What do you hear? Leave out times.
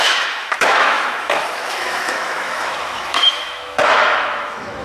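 Skateboard on concrete: wheels rolling between a series of sharp cracks and slams from tail pops and landings, each with a short ringing echo.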